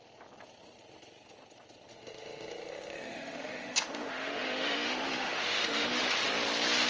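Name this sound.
motorcycle engine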